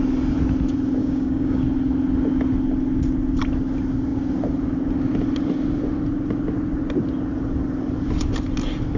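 A steady motor hum, with scattered light clicks and a sharp knock near the end.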